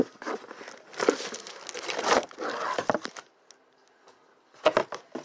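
Packaging being handled and unwrapped by hand, rustling in uneven bursts for about four seconds, then a few sharp clicks or knocks about four and a half seconds in.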